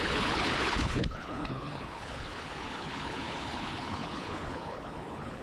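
Steady rushing of water running at a small stream dam, mixed with wind on the microphone. It is louder for the first second or so, then drops abruptly and runs on evenly.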